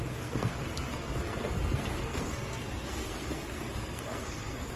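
Estofado boiling in a stainless steel pot: a steady bubbling patter, with a spatula stirring through the meat and sauce and a few faint small clicks.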